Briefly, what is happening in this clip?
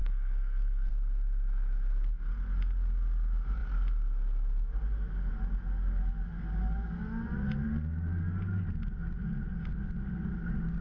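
Motorcycle engines in a group ride: a low rumble while stopped.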